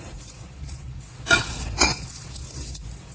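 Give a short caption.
Metal spoon clinking and scraping against a ceramic bowl while scooping sweet red bean paste: a few separate sharp clinks.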